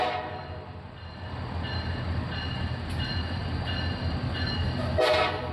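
Approaching diesel freight locomotives, engines rumbling low, sound a short horn blast right at the start and another about four and a half seconds in. A bell dings steadily, about twice a second, between the blasts.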